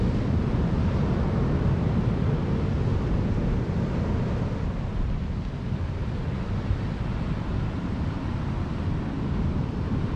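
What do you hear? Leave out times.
Ocean surf breaking and washing up a sandy beach in a steady rush.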